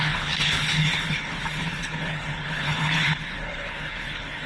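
Ice hockey skate blades scraping and shuffling on the ice close by, with a sharp click about half a second in; the scraping cuts off abruptly a little before the end, leaving a steady low hum.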